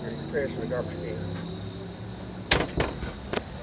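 Insects chirping steadily, about three chirps a second, over a low steady hum, with a few sharp knocks near the end.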